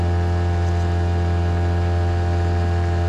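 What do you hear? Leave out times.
NS Marine 5 (Tohatsu M5) two-stroke twin-cylinder outboard motor running steadily at speed, pushing an inflatable boat.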